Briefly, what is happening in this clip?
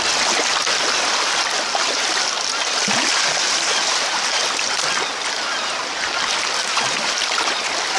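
Sea kayak moving through choppy sea: water rushing and splashing along the hull.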